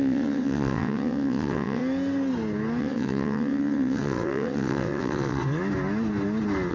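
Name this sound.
snowmobile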